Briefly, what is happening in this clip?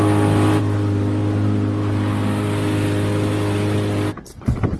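Small outboard motor running steadily under way while the boat tows another on a rope, with wind and water rushing past.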